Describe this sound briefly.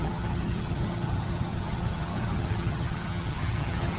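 Steady wind noise on a bike-mounted camera's microphone while riding along a paved road: a constant low rumble with a hiss above it.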